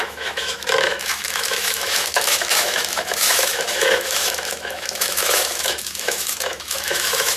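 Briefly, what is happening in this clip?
Paper crinkling and rustling, handled almost continuously with irregular short pauses, as packing paper is pulled out of a small handbag.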